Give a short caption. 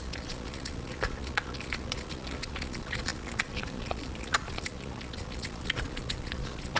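Russian Blue cat eating wet canned cat food off a hard tabletop close to the microphone: a continual run of wet smacking, licking and chewing clicks.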